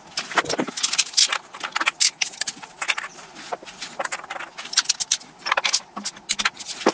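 Irregular sharp metallic clicks and clinks of a hand tool and a block oil fitting being worked into a cast-iron engine block while the fitting is screwed in.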